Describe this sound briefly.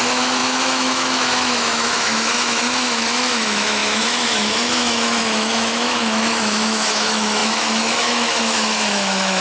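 Turbocharged diesel engine of a Fiat 180-90 DT pro stock pulling tractor held at full throttle under load while it drags the sled.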